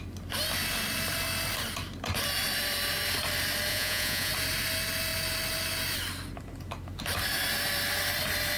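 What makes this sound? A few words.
electric screwdriver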